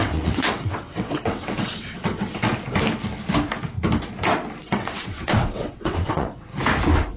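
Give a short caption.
Cardboard box being unpacked by hand: crumpled brown packing paper and box flaps rustling and crinkling in irregular bursts, with occasional sharp knocks as the contents are handled.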